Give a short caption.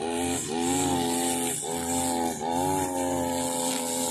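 Husqvarna 542RBS backpack brush cutter's two-stroke engine running at cutting speed as its nylon line cuts grass, with a steady high hiss.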